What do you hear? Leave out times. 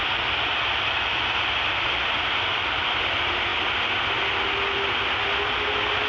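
Airbus A380-800's four jet engines running at low power as it taxis: a steady rush with a whine.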